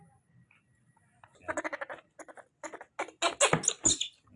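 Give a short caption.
Baby monkey's high-pitched squeaks and chattering calls.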